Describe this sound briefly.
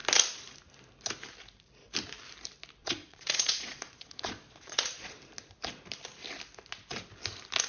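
Hands kneading and squeezing glossy slime.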